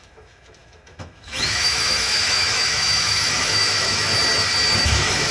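Cordless power drill starting about a second in and running steadily with a high whine, used while fixing a network switch into a wall-mounted enclosure.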